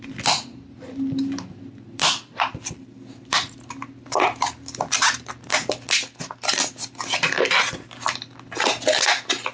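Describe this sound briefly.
Thin plastic deli container crackling and snapping as it is torn and peeled away from a cured mold.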